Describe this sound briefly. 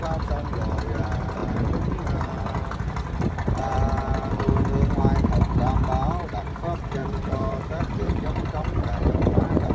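Voices reciting Buddhist prayers in Vietnamese in scattered short phrases, over a steady low rumble.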